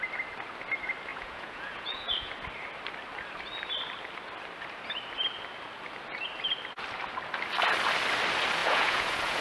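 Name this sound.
bird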